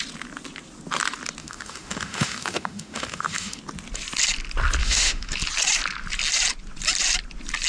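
Fly line being pulled off a fly reel and handled in a run of short rasping pulls, starting about four seconds in over a low rumble. Before that there are only faint scattered rustles.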